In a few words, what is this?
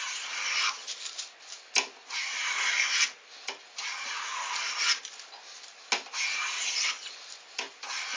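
hand tool on wood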